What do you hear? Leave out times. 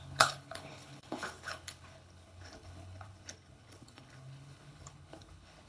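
Steel drive chain and sprockets of a Buick gearbox clinking and rattling as they are handled and worked loose by hand: irregular metallic clicks and knocks.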